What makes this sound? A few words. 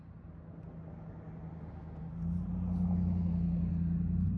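vehicle engine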